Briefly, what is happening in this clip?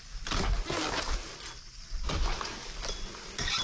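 Oil palm fronds being pruned with a dodos (pole-mounted chisel blade): a run of sharp cracks and knocks as the blade cuts into the frond bases. Two longer stretches of rustling and crashing sound as cut fronds fall and drag through the foliage.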